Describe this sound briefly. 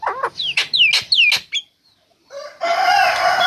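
Female common myna singing a varied, fast string of whistles, slurred notes, clicks and harsh chatter.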